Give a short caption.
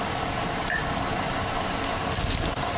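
Thin stream of tap water running steadily into a bathroom sink onto the drain stopper.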